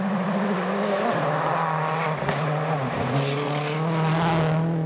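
A rally car's engine, flat out on a gravel stage, closes in and passes, its revs rising and dropping several times through gear changes and lifts before holding steady. There is a hiss of gravel spray about three and a half to four and a half seconds in as the car slides through the corner.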